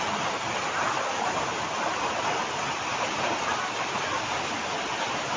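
Waterfall pouring down a rock face, a steady rush of falling water that holds an even level throughout.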